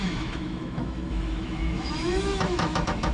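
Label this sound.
forklift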